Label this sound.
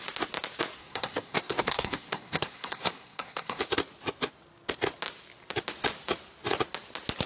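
firework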